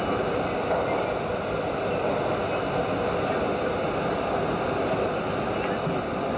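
R32 subway train running through a tunnel, heard from inside the front car: a steady, loud noise of wheels on rails and running gear.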